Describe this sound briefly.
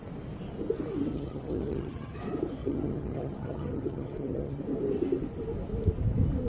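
Domestic pigeons cooing over and over, low warbling coos.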